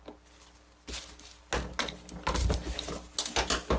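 A screwdriver bending back the steel locking tabs on the lower ball joint bolts of a Jaguar independent front suspension: irregular sharp clicks and taps, starting about a second in and coming thicker in the second half.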